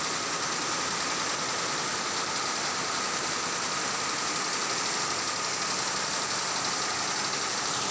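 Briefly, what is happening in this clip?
Alliance multi-head industrial embroidery machine running.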